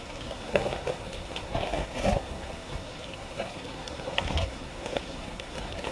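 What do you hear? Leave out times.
Muffled underwater ambience of a river picked up by a GoPro Hero 3+ inside its waterproof housing: a faint steady hum under an even hiss, with scattered soft clicks and crackles.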